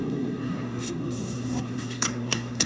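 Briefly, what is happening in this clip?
Small metal hand tools clinking and scraping as they are handled on a workbench mat, with several sharp clicks.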